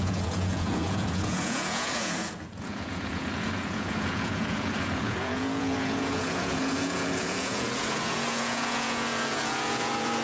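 A 1968 Pontiac drag car's engine revving during a burnout, its pitch climbing from about five seconds in and holding high. A deep engine rumble at the start fades out about two and a half seconds in.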